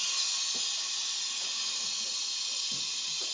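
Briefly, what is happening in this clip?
Gas hissing steadily from a hose-fed balloon inflator nozzle as a latex balloon is filled, starting abruptly.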